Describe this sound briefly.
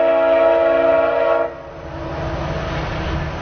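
Air horn of an approaching Norfolk Southern SD60E diesel locomotive.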